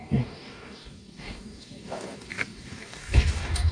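A goat bleats once, briefly, just after the start. Low bumps follow near the end.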